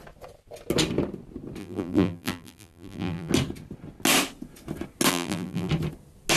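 Plastic lid of a Sistema microwave container being pressed down and its clip latches snapped shut: several sharp plastic clicks, the loudest in the second half, with softer handling rustle between.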